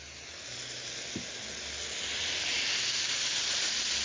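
Fried eggplant and garlic sizzling and steaming in a hot wok after a spoonful of white vinegar has gone in. The hiss grows louder about two seconds in.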